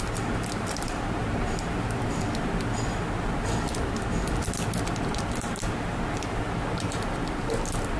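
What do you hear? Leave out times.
Plastic wrappers of individually wrapped fruit jelly candies crinkling and rustling as they are handled and set down one by one, in irregular short crackles.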